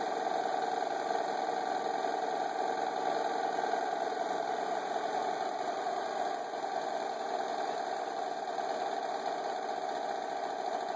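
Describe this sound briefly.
Marching snare drum played with sticks.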